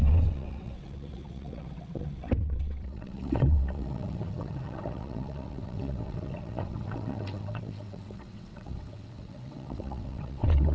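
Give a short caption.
A canoe pole being planted and pushed through a shallow rapid, making irregular knocks and thumps against the canoe and riverbed over the steady rush of water along the hull.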